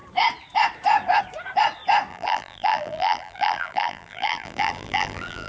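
A dog yapping: about a dozen quick, high barks at roughly three a second. Near the end the barks stop and a steady whistled tone follows.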